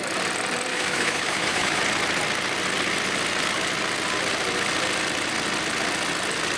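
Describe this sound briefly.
Industrial zigzag (yokofuri) sewing machine running fast and steadily while it stitches a satin-fill embroidery motif, the fabric guided by hand.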